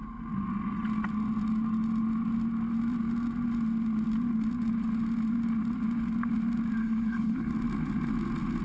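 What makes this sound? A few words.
boat engine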